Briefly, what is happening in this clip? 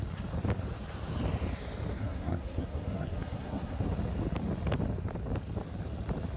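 Vehicles driving along a road: steady engine and tyre rumble, with wind buffeting the microphone in gusts throughout.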